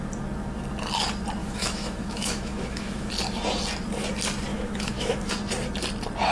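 Bites and chewing into a mozzarella hot dog, a Korean corn dog with a crisp fried breadcrumb crust: irregular crunches starting about half a second in, with a louder short sound near the end.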